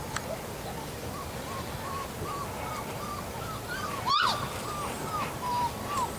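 Young golden retriever puppies squealing: a run of short, high whimpers about three a second, with one loud yelp about four seconds in.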